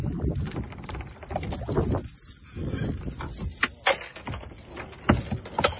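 Irregular wind and water noise aboard a small open boat: choppy water slapping the hull. A few sharp knocks come from about four seconds in.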